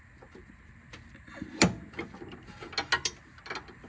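Irregular sharp metallic clicks from a breaker bar and socket being worked on a sway bar link's 17 mm nut, the loudest about two seconds in and near the end. The link's ball stud is spinning along with the nut instead of the nut breaking loose.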